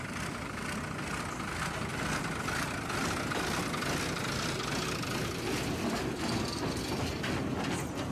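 Diesel locomotive of a slow tourist train running as it passes, followed by its open passenger carriages rolling by, with steady rumble and short clicks from the wheels on the rails.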